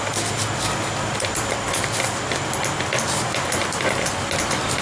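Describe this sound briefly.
Crisp mechanical clicks from the crown of a Tudor automatic diver's watch being turned to quick-set the date.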